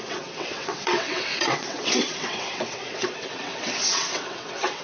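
Light clicks and knocks of small hard objects being handled, three spaced about half a second apart, with a short rustle about four seconds in.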